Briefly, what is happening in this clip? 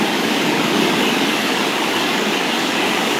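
Muddy flash-flood water rushing down a street: a steady, loud rush of fast-flowing water.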